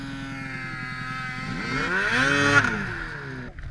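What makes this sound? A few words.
snowmobile engine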